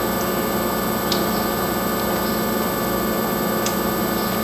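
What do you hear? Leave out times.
Steady electrical hum made of several fixed tones over a low hiss, with a few faint, brief clicks scattered through it.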